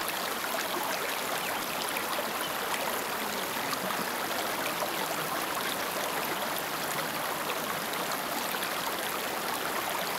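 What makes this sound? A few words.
stream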